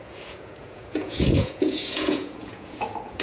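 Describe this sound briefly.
A small dog jumping up at the person filming.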